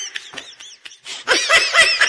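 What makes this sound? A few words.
laughter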